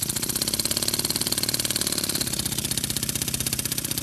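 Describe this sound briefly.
Small single-cylinder vertical oscillating model engine running, a rapid stream of hissing exhaust puffs and light rattle.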